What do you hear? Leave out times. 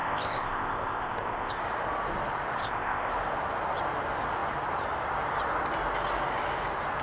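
Steady outdoor background noise.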